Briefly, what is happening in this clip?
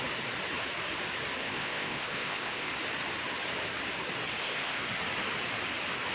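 A steady, even rushing noise with no separate events in it.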